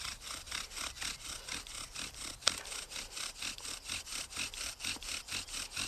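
Bow drill being worked: the wooden spindle turns back and forth in the hearth board with a quick, even rhythm of rasping strokes as the bow is sawn, building heat to form an ember. There is one sharp click about two and a half seconds in.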